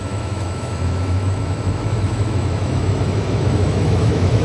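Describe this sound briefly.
AC electric motor on a variable frequency drive speeding up after start, a low hum and rush of machine noise growing steadily louder as the drive ramps toward 50 Hz.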